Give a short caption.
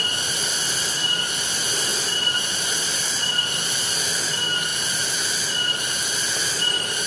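Steady, shrill chorus of insects in a rice field.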